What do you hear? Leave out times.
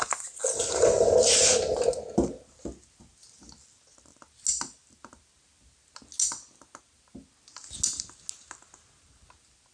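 Panel sealant being squeezed into a body seam.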